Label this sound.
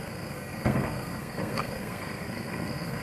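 ambience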